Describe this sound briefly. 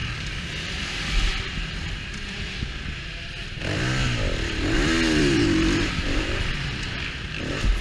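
2019 KTM 350 EXC-F's single-cylinder four-stroke engine, stock exhaust, revving up and dropping off again and again as the dirt bike is ridden around the track, its pitch climbing and falling each time.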